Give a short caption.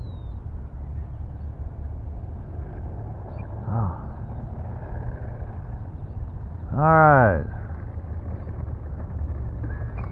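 Steady low rumble of a radio-controlled model jet rolling out and taxiing on an asphalt runway just after landing.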